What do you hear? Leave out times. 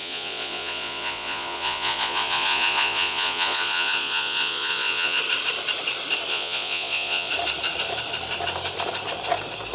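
Small live-steam garden-railway locomotive running with a rapid hissing exhaust beat, its wagons clicking over the track.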